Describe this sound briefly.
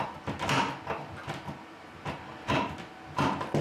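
A screwdriver and small hardware working at a metal wall switch box: irregular clicks, taps and scrapes.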